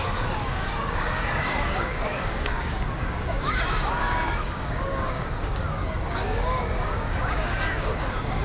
National Theater, Taipei - in the square